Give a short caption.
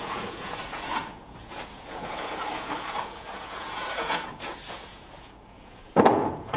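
A small hand plane worked in long strokes along the edge of an oak board.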